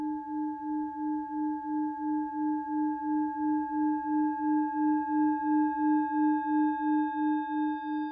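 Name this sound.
singing bowl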